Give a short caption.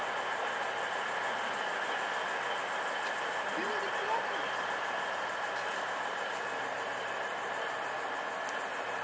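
Steady hum of a stationary passenger train standing at the platform, its on-board equipment running without a break and holding several steady tones, with faint voices under it.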